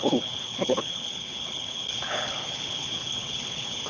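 Steady, high-pitched chorus of night-singing insects, a continuous trill. A couple of short, louder sounds come in the first second.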